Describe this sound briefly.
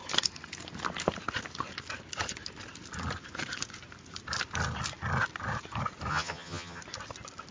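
Two Australian cattle dogs tugging at a stick between them, growling, with many clicks and knocks of the branch and their teeth.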